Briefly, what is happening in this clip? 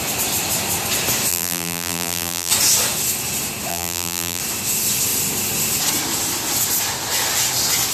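High-pressure water jet hissing steadily as it sprays a motorcycle, the water spattering unevenly off the bodywork as the jet moves.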